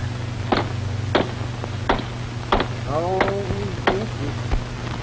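Seven sharp knocks in an even rhythm, about one every two-thirds of a second, with a brief voice sound near the middle. A steady low hum runs underneath.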